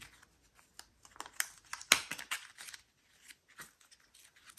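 Small plastic bag crinkling and square resin diamond-painting drills lightly clicking as they are handled, in a string of short, irregular sounds that is busiest around two seconds in.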